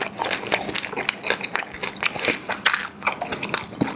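Close-miked chewing of crispy roast pork knuckle (Schweinshaxe): a run of small, sharp crunches as the fried-crisp skin is bitten and chewed.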